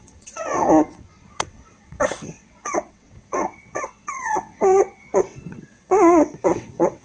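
Toy poodle puppy whimpering: about a dozen short, wavering cries, some gliding up or down in pitch, the longest about half a second in.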